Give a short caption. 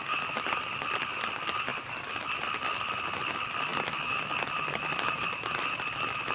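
Steady rain falling at night, a constant hiss with many fine crackling drop hits, over an unbroken high-pitched drone in the background.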